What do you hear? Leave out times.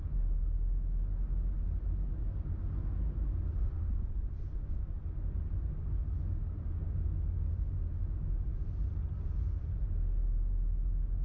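A car being driven, a steady low rumble of engine and road noise.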